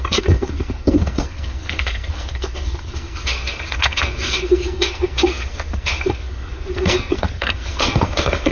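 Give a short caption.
Baby chinchillas' feet pattering and claws scratching on a fabric playpen floor and its mesh side panel: a scatter of faint, irregular taps and scrapes.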